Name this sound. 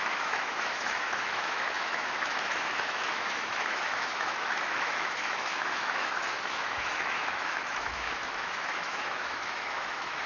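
applause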